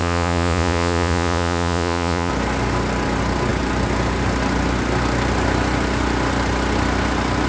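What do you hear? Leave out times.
Four-stroke gas engine of a longtail mud motor pushing a jon boat under way, running steadily at a high throttle setting.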